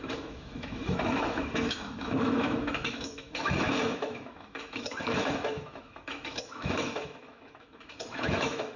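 Powermore engine on a Remington push mower being pull-started: a run of irregular knocks and clatters as the engine bucks against the recoil rope instead of running smoothly, a sign of something wrong inside that the owner has not yet found.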